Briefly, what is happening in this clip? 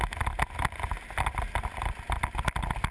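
Go-kart engine running at racing speed, heard close up with heavy wind buffeting on the onboard microphone.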